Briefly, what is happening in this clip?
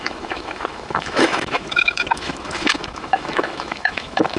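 Close-miked eating sounds: chewing on a mouthful of rice and saucy food. Short irregular clicks of chopsticks and a wooden spoon against a glass bowl come through at scattered moments.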